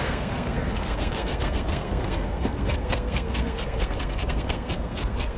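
Hands rubbing and scratching soil off a small freshly dug metal find in the grass: rapid dry scratching and clicking, close to the microphone, over a steady low rumble.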